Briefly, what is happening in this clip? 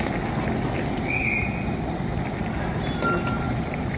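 A steady low outdoor rumble with scattered short bird chirps, and a few clanks of a metal ladle against a large aluminium cooking pot as a big batch of chicken kurma is stirred.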